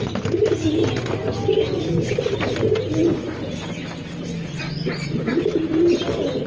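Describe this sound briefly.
Domestic pigeons cooing, with wings flapping now and then.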